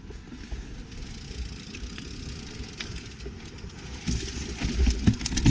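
YT Capra mountain bike riding down a rough trail: a steady low rumble of tyres and wind, with clattering knocks from the bike that grow heavier from about four seconds in and ease just before the end.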